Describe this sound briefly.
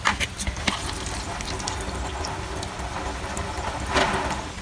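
Scattered light clicks and taps of a fork and chopsticks against a bowl and a plastic noodle rack, with soft wet squishes of cooked noodles being stirred and lifted.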